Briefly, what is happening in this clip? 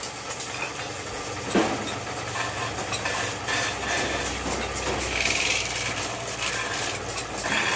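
Belt-driven metal spinning lathe running steadily while a long-handled spinning tool is pressed against the turning iron sheet, forming it into a ghamela pan: a low machine hum under the scraping hiss of the tool on the metal.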